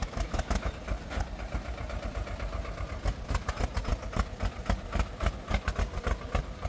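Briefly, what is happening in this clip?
Sonalika compact tractor's diesel engine running with a rapid, steady chugging as the tractor crawls over rough, sloping ground.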